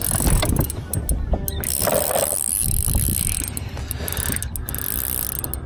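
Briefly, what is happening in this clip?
Spinning reel being cranked steadily, its gears clicking and ticking as hooked shad are reeled in under load.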